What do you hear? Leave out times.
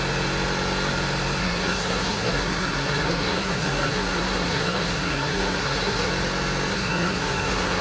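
A small engine on a fishing boat running steadily at one even speed, a constant hum with no change in pitch or level.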